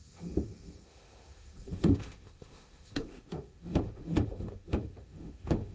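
Irregular metallic clunks and knocks of an old car's trunk lid and its prop rod being handled and set, about seven separate knocks, the loudest about one and a half seconds in.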